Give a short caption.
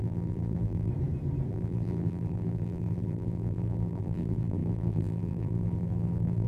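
Sleeper train running at speed, heard from inside the coach.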